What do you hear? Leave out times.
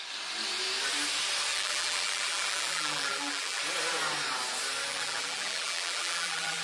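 Angle grinder cutting into a steel radiator pipe to remove the old pipe union.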